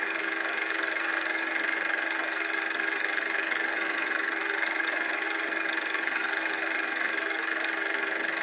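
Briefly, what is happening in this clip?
Super 8 film projector running: a steady mechanical whirr with a constant hum, unchanging throughout.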